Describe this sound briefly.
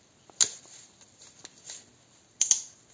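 Scattered sharp clicks and clinks of a pneumatic drill's metal parts being handled and fitted together during reassembly.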